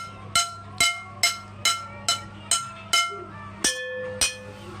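A metal spoon tapping repeatedly on a ceramic plate: about ten ringing clinks, roughly two a second, with a short pause before the last two, which ring at a different pitch.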